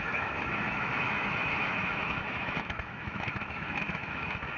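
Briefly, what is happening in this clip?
Lionel toy train running on its track, heard close up from a camera riding on the train: a steady motor hum with the rumble and rattle of wheels on the rails.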